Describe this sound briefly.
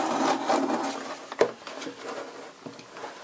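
Utility knife blade scraping and sawing through the cardboard of a postal box in uneven strokes, with a few sharp clicks. The knife is not sharp enough, so it drags through the card rather than slicing cleanly.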